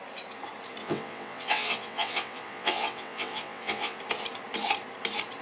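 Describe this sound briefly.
Vegetable peeler shaving a burdock root into thin slivers over a cutting board.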